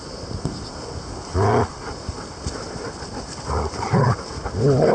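Dogs growling in three short low, wavering bouts during rough play, the last near the end the loudest.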